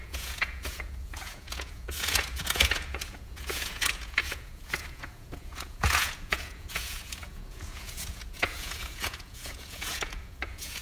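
Rolling pin worked back and forth over a stack of layered bread dough on parchment paper: repeated rustling, scratchy strokes of the paper shifting and crinkling under each pass.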